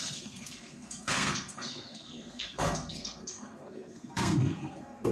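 Porotta dough being slapped and beaten against a work surface: four sharp slaps, a second or so apart.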